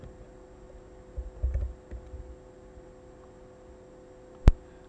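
A few dull bumps about one and a half seconds in, then one sharp click near the end, over a steady electrical hum: handling noise at a computer while a menu is being worked.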